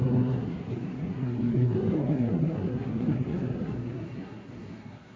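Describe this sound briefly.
Thunder rolling after a nearby lightning flash.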